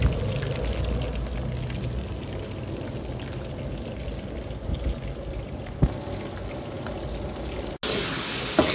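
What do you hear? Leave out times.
Marinated chicken pieces deep-frying in a pot of hot oil, bubbling steadily.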